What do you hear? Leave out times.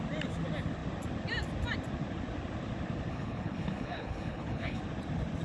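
Steady wash of ocean surf on an open beach.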